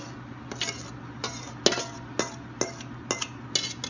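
Metal spoon scraping and knocking against stainless steel mixing bowls as wet banana muffin batter is scraped from one bowl into another: about ten sharp, irregular clinks.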